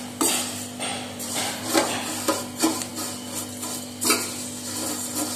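A metal spoon stirring vermicelli roasted in ghee in a stainless steel kadai, scraping and clinking against the pan in repeated strokes about once or twice a second.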